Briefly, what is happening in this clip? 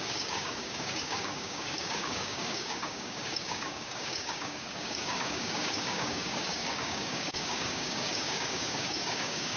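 AHD-50 paper cup forming machine running at production speed: a steady mechanical clatter of its rotary turrets and forming stations, with regular clicks over a hiss.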